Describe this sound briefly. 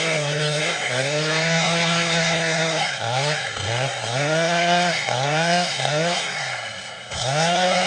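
Large professional two-stroke chainsaw cutting trembesi wood.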